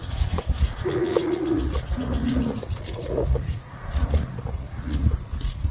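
Dove cooing faintly. A longer, slightly falling note about half a second in is followed by a lower, shorter coo, and two more short low coos come later. Faint scattered ticks and taps sound underneath.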